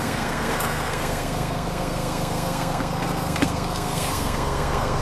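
Jeep Liberty CRD's 2.8-litre four-cylinder turbodiesel running, heard from inside the cab, its note filling out and growing a little louder from about one and a half seconds in as the turbo spools up and builds boost, a sign that the boost system is now working.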